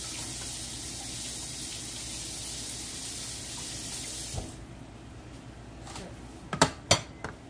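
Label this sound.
water tap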